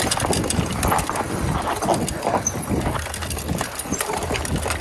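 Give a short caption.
Mountain bike riding fast down a steep, rough dirt trail: tyres rumbling over dirt and roots, with the bike clattering and rattling at every bump.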